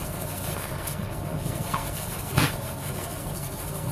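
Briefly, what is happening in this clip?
Fine paydirt shaken through a wire-mesh kitchen strainer into a plastic gold pan: a soft, steady scratchy rustle of grit on the mesh.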